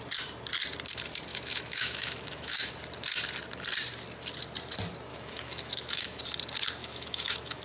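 Grade 2 deadbolts being worked by hand, the bolt mechanism throwing and retracting with a run of sharp metallic clicks and clacks, a few a second and irregular.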